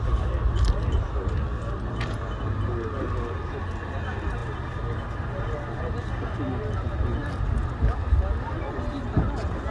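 Indistinct chatter of many people talking at once, with no one voice standing out, over a steady low rumble.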